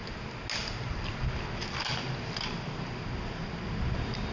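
Plastic Lego bricks of a brick-built toy safe clicking and clacking as it is picked up and handled, a few sharp clicks spaced out over the seconds.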